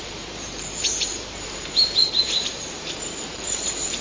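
Small songbirds singing: thin, high chirps and trills, with a quick run of four short notes about two seconds in, over a steady faint hiss.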